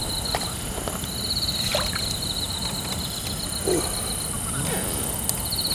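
Night insects chirping: runs of fast, high, pulsing trills that stop and start, over a steady high-pitched insect hiss.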